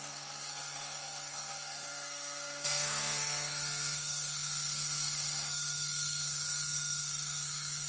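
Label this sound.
CNC router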